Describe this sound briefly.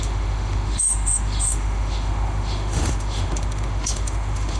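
High, thin bird call notes from varied tits.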